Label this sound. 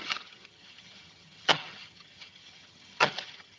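thuds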